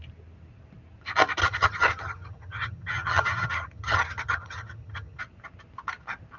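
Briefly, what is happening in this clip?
Black marker tip scribbling on watercolour paper: several bursts of scratchy back-and-forth scribbling with short pauses between, ending in a run of quick short strokes.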